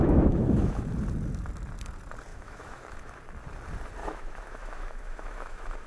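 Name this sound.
bicycle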